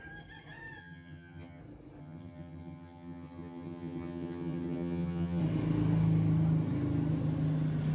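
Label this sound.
rooster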